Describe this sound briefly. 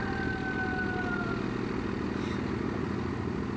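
A steady low, engine-like hum.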